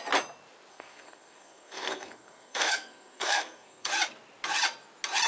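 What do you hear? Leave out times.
Hand file rasping across a steel knife blade to round off its tip: one stroke, a short pause.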